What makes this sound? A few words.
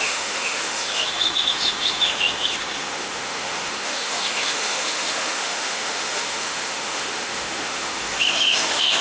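bird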